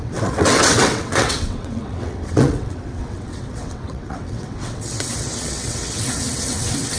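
Several short crinkling rustles from a foil trading-card booster pack and its cards being handled, the loudest about half a second in. About four and a half seconds in, a steady even hiss sets in.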